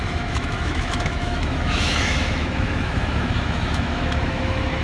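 Steady low rumble of an idling car heard from inside its cabin, with a faint steady hum and a brief hiss about two seconds in.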